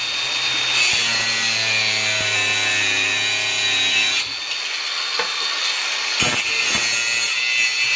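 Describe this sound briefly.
Angle grinder cutting off the protruding ends of steel bolts.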